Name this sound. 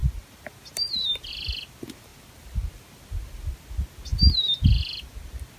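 bird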